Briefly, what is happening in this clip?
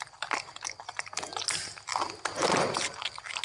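Young macaque monkeys chewing and biting pieces of broccoli and carrot.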